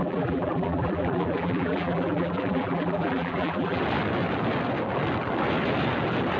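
Steady rush of wind buffeting the microphone while riding a Honda XRM 125 Fi motorcycle, mixed with the bike's engine and road noise.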